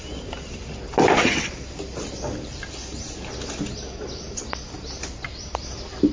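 Freshly sawn wooden rafters being set down on one another: one loud double knock of wood on wood about a second in, then a few light wooden knocks and ticks as the boards are shifted about. Faint bird chirps.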